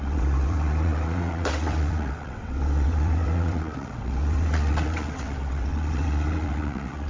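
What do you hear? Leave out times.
CAT D6R XL crawler bulldozer's diesel engine running close by.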